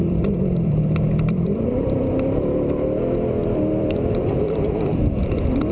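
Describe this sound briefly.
Off-road race truck's engine at racing speed, its pitch climbing and dropping again and again as the throttle is opened and backed off, over a constant low rumble.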